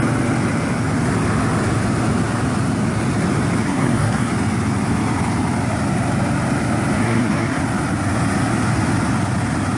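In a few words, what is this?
tractor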